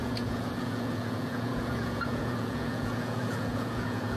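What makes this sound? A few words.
self-checkout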